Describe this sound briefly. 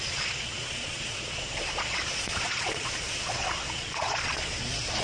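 Irregular splashing and swishing footsteps of people wading through wet grass and shallow field water, over a steady high chorus of frogs calling.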